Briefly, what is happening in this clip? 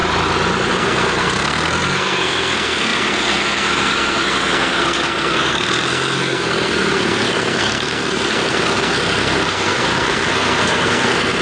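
Farm tractor's diesel engine running under load as it climbs a ramp of loose soil, revving up and down several times while its wheels dig in and it begins to bog down.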